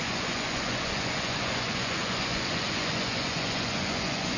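Roadside waterfall pouring down a bush-covered bank, swollen with storm rain and running far heavier than usual: a steady rush of water.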